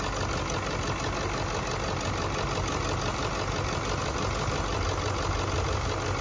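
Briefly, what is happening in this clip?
Ford 7.3 L Powerstroke V8 turbo-diesel running at idle, a steady loud engine clatter. The #2 injector is being plugged back in to show that its bad solenoid shuts down the whole driver's-side bank.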